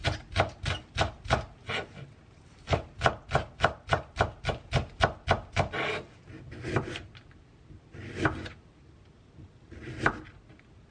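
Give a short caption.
Chef's knife chopping green onion and carrot on a wooden cutting board.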